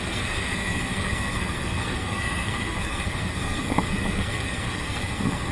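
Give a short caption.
Touring motorcycle engine running at low speed with wind rush, heard from a helmet-mounted camera.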